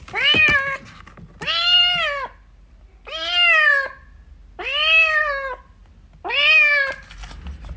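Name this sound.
kitten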